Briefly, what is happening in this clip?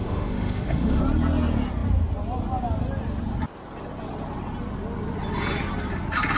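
Street ambience: people talking in the background over motor-vehicle traffic.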